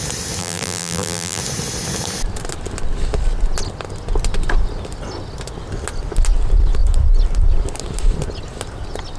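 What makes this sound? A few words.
hiss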